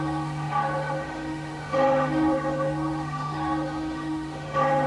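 Large church bell tolling slowly, struck about every three seconds: twice, about 2 seconds in and near the end, with each stroke ringing on into the next.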